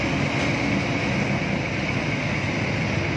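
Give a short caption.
Steady engine noise and road traffic.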